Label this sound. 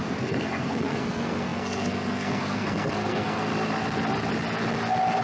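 motorbike engine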